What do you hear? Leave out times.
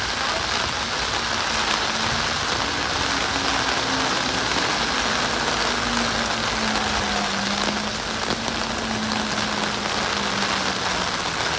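Heavy rain falling steadily, a dense even hiss.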